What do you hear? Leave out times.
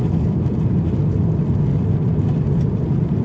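Steady low drone inside the cabin of an Airbus A350-900 in flight: airflow over the fuselage and its Rolls-Royce Trent XWB engines, heard through the cabin wall by the window seat.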